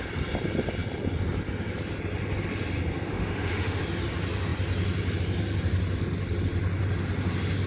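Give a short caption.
Kubota DC-105X combine harvester running steadily while cutting and threshing rice: an even engine and machinery drone with a strong low tone that holds steady.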